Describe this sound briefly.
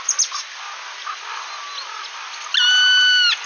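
Birds chirping and calling: many short, quick high chirps and trills.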